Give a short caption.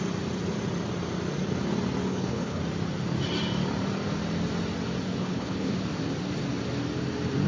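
A motor vehicle's engine running over road noise.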